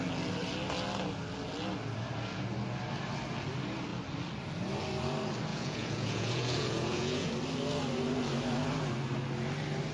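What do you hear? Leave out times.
Dirt-track race cars running laps, their engines rising and falling in pitch in waves as they pass and accelerate out of the turns.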